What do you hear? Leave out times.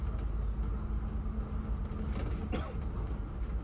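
City bus heard from inside the cabin while under way: a steady low engine rumble with a hum that rises and falls in pitch, and scattered rattles and clicks.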